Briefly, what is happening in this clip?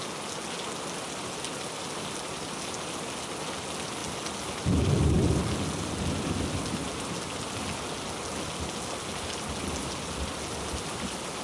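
Steady heavy rain.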